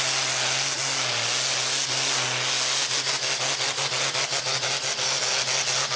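Fendt-based diesel pulling tractor running flat out under load as it drags the weight sled down the track. About halfway through, its sound starts pulsing rapidly, about six times a second.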